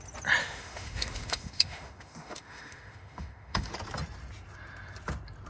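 Metal clicks and knocks of a plier-type oil filter wrench being handled and fitted around a car's oil filter: several sharp clinks over a low steady hum.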